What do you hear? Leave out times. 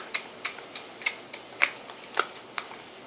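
A spoon clicking and scraping against a small bowl while stirring a honey and lemon mixture: a quick, irregular run of light clicks.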